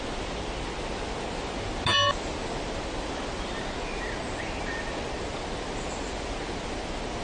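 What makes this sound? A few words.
fight impacts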